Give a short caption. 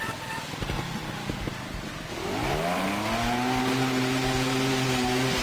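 TRS 250cc two-stroke trials motorcycle engine.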